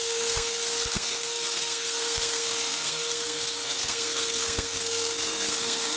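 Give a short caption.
Upright vacuum cleaner running steadily on carpet: a constant motor whine over a high hiss, with many small crunches and ticks as grit and debris are sucked up.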